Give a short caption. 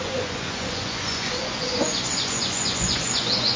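Outdoor birdsong over a steady hiss.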